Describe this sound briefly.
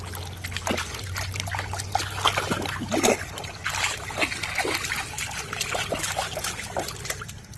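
Dogs swimming and wading in a shallow creek.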